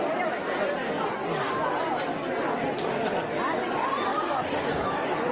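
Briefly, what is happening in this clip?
Crowd chatter: many people talking at once in a busy room.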